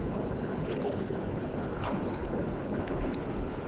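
Steady urban street background hum, with a few faint short clicks about one, two and three seconds in.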